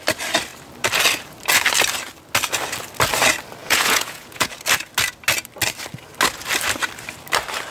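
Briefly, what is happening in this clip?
Small metal camp shovel scraping and chopping through wet ash and charred wood, with crunches and metallic clinks against stones, burying the doused campfire.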